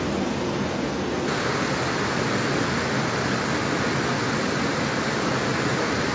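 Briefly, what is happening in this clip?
Rushing floodwater.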